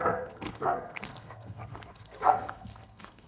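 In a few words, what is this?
dog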